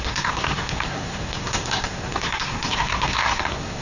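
Typing on a computer keyboard: a quick, irregular run of key clicks with brief pauses.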